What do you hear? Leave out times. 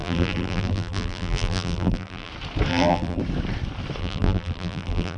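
Wind buffeting the camera microphone over the rumble and rattle of mountain bike tyres and frame on a rough trail descent.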